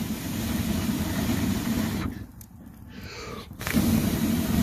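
A person blowing hard into the wood fire in an offset smoker's firebox to make the smoldering wood flame up: two long, breathy blows of about two seconds each, with a pause between.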